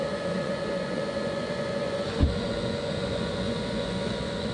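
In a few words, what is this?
blower fan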